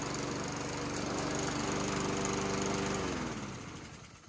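Honda HRR216VKA walk-behind mower's GCV160 engine running steadily, then about three seconds in winding down with falling pitch and stopping as the blade-control bar is released.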